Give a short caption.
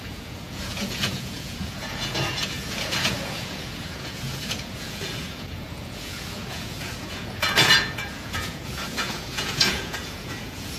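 Factory machinery running steadily, with irregular metallic clicks and clanks.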